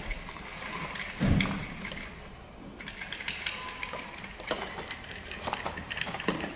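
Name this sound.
spoon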